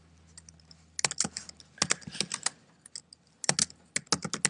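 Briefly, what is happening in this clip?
Typing on a computer keyboard: a few scattered clicks.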